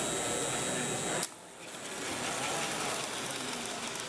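American Flyer S gauge model trains running past on the layout: a steady mechanical clatter of wheels on track and motors, with a high whine that cuts off suddenly about one and a half seconds in.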